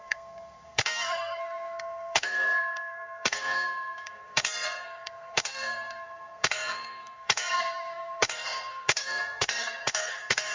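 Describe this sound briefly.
Suppressed Taurus TX22 .22 LR pistol firing about sixteen shots. After each shot a steel target plate rings with a bell-like tone that fades until the next one.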